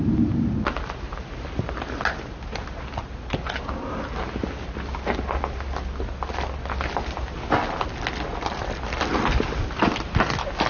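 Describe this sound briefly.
Footsteps crunching over weeds and debris on a concrete floor, with many small irregular clicks and crackles.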